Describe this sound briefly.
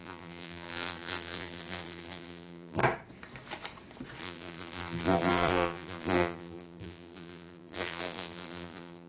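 Padded bubble mailer crinkling and rustling as it is handled and unpacked.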